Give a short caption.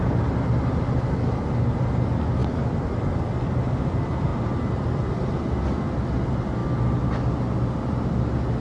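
Steady outdoor background noise with a low hum and a few faint clicks; no distinct event stands out.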